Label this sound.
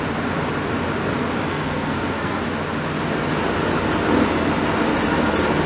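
diesel engine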